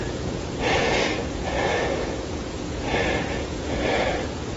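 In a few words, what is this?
breathing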